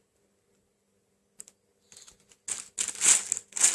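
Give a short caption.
Thin plastic bag crinkling and rustling in repeated bouts as cats struggle and wrestle in it.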